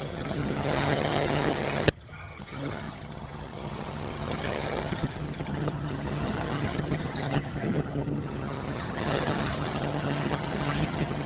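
Wind buffeting the microphone over choppy water, with a steady low hum underneath. The wind noise drops suddenly about one and a half seconds in, then builds back up.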